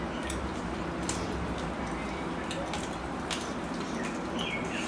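Hand-eating from a steel plate: sparse soft clicks and wet sounds of fingers mixing rice and curry and of chewing, over a steady low hum. A bird chirps a few times near the end.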